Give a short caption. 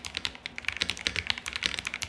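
Continuous fast typing on a KBD67 Lite R2 mechanical keyboard with a polycarbonate plate, lubed KTT Peach linear switches and Durock V2 stabilizers: a dense run of keystrokes with a few brief pauses.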